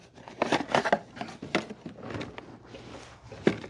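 Boxes and packaging being handled and rummaged through: a scatter of short rustles, light knocks and clicks.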